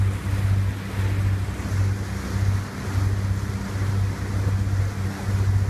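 Boat's engine running at cruising speed, a steady low drone that pulses about twice a second, over the hiss of the wake churning and wind on the microphone.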